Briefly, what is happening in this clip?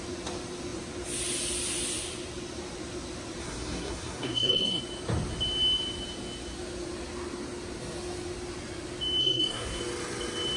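Steady mechanical hum of a packaging machine on a plant floor.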